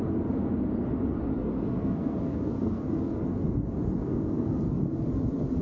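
Wind buffeting the microphone on an open ship deck: a steady low rumble that flutters unevenly, with no distinct events.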